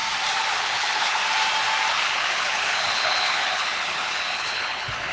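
A large congregation applauding steadily after a prayer's closing "Amen".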